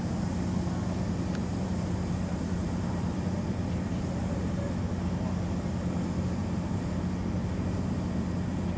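Diesel-powered MARC commuter train standing at a station platform, its locomotive idling with a steady low drone and a constant hum.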